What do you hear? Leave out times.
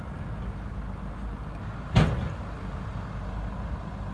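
Diesel engines of a dump truck and an excavator running steadily.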